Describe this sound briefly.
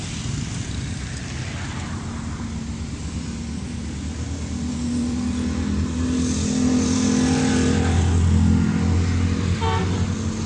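Steady low engine rumble from road traffic and an approaching diesel locomotive.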